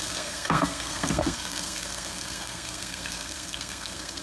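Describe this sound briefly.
Freshly added chopped garlic sizzling in hot oil with cumin seeds in a steel frying pan.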